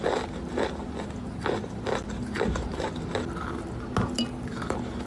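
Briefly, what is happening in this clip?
Close-up biting and chewing of wet chalk: irregular crunchy clicks as the soft chalk breaks, with wet mouth and lip sounds between bites.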